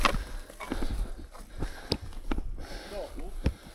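Irregular knocks and clicks, roughly two a second, over a low rumble of wind on the microphone, as a mountain bike with a snapped rear derailleur is moved along a forest trail. A distant voice is heard briefly about three seconds in.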